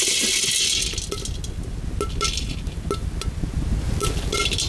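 Dry peas toasting in a pot, stirred with a stick: a brief rattling rush of peas sliding over each other for about the first second, then scattered sharp clicks and pops as the hot peas crack open.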